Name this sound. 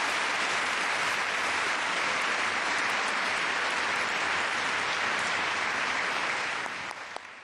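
audience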